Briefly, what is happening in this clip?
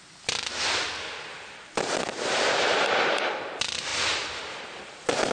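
A 500 g, 54-shot consumer fireworks cake (DNF5103 Duskblade) firing.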